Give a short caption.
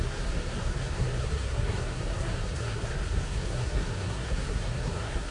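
Rushing water making a steady, unbroken noise that is heaviest in the deep range.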